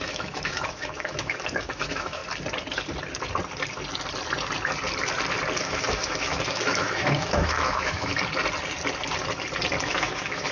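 Chicken karahi frying in oil in an aluminium karahi at the bhuna stage: a faint sizzle and crackle while a silicone spatula stirs and scrapes the pan. One sharp knock about seven and a half seconds in.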